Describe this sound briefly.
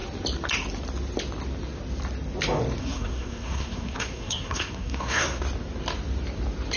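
Close-miked chewing and mouth sounds of a person eating rice with bamboo shoots and greens by hand: faint, scattered smacks and small crunches. A steady low hum runs underneath.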